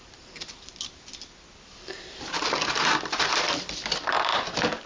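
Clear plastic packaging bag crinkling and rustling as it is handled by hand. The crinkling starts about two seconds in, after a few faint clicks.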